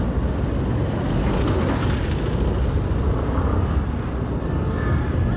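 A scooter riding through town traffic: a steady rush of wind and road rumble, with the scooter's small engine running underneath.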